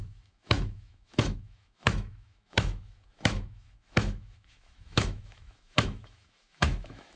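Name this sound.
hammer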